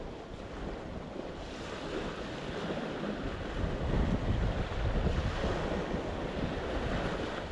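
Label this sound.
sea waves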